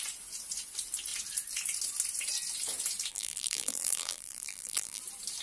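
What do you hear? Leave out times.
Soya chunks frying in hot oil in a metal wok, a steady sizzle with many small crackles. A metal spatula clicks and scrapes against the wok and a steel bowl as the fried chunks are lifted out.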